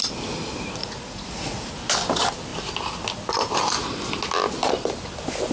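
Rimless spectacles being handled: a scatter of small clicks and taps from the metal arms and lenses, coming in small clusters, a couple just after the start and more through the second half.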